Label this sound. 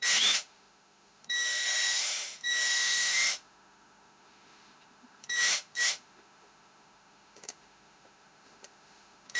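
drill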